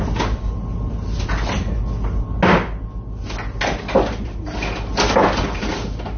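Kitchen cupboard being opened and shut and things moved about inside it while a seasoning is fetched: a few sharp knocks and clunks, the loudest about two and a half seconds in and again about five seconds in.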